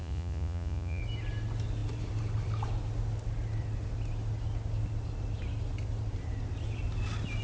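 Woodland songbirds giving short, scattered high chirps over a steady low hum.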